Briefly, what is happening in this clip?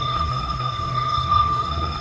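Norfolk Southern diesel locomotives hauling a loaded coal train across a steel truss bridge: a steady low engine rumble, with a steady high-pitched squeal above it.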